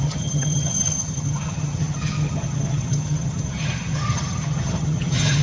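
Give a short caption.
Outdoor ambience: a steady low rumble under a continuous high, thin insect drone.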